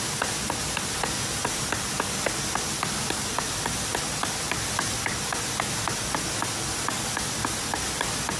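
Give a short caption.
Knife cutting wood into small pieces.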